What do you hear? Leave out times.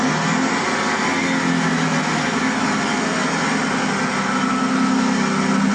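Diesel engines of a Regional Railways Class 158 multiple unit running with a steady drone.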